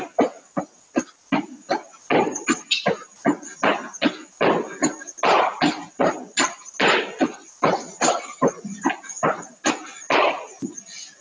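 Feet landing in quick small hops on a gym floor, a short thud about two to three times a second, stopping about ten and a half seconds in, followed by a few scattered thuds.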